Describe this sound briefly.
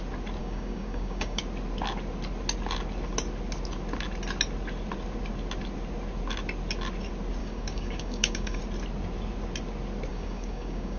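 A metal spoon clicking now and then against a stainless steel bowl, with chewing of soup and vegetables in between, over a steady low hum.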